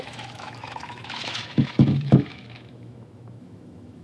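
Liquid being poured for about two seconds, its hiss rising, with three loud knocks close to a microphone near the end of the pour.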